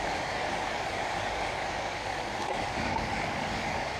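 A sharp metallic clink a little over halfway through and a lighter one just after, as the front hub assembly of a Land Rover Series 2a is worked off its stub axle, metal knocking on metal. A steady hiss runs underneath.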